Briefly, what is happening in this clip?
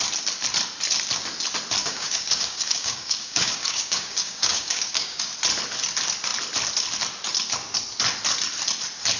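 A team of cloggers dancing an a cappella routine: the metal taps on their clogging shoes striking a wooden floor in a fast, dense, rhythmic clatter, with a couple of brief breaks.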